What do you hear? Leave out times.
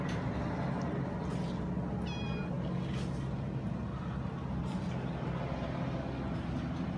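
Kitten meowing to its mother, two short high meows.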